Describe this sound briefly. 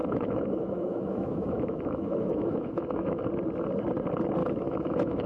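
Mountain bike rolling fast along a dirt trail: a steady, loud rush of tyre and wind noise on the bike-mounted camera's microphone.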